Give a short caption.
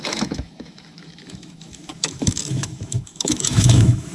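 Handling noise on a bass boat: scattered clicks and knocks from moving about the deck.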